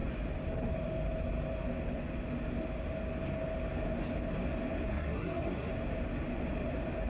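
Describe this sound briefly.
Interior of a Luas Green Line tram running at speed between stops: a steady rumble of the wheels on the rails with a constant whine.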